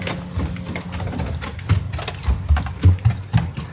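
Bare feet going down wooden stairs: an irregular quick series of soft thumps and light clicks from the wooden steps.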